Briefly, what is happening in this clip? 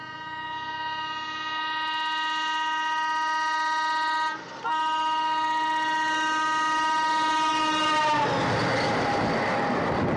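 Ganga Gomti Express passing on the adjacent track. Its locomotive horn sounds a long multi-tone blast that grows louder as it approaches.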